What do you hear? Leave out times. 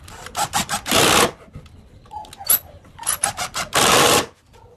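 Cordless impact driver driving a screw into a wooden board joint, in two short loud runs, each after a few quick blips of the trigger. Afterwards a few sharp wooden knocks as boards are set down on a wooden workbench.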